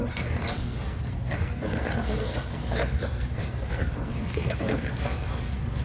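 French bulldog puppies play-fighting with an adult French bulldog: a few short growls and grunts, about three in all, over scuffling and rustling on a pad.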